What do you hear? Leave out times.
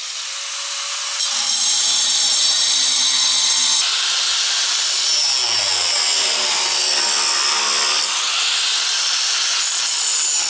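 Angle grinder scoring and grinding a V-groove across steel flat bar: a loud, steady high whine with the pitch wavering as the wheel bites.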